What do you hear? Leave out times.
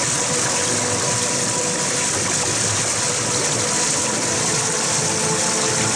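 Small stream waterfall: water pouring through a narrow gap between boulders and splashing into a rocky pool, a steady rushing splash.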